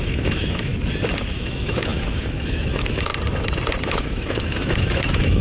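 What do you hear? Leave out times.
Mountain bike rolling fast down a dirt and rocky singletrack, heard through a camera mounted on the bike or rider: steady rumble of tyres and wind.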